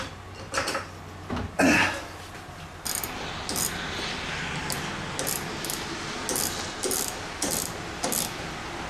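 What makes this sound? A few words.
ratchet wrench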